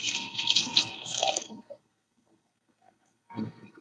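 Water poured into a small plastic water dish in a tarantula enclosure, splashing for a little under two seconds as the empty dish is refilled.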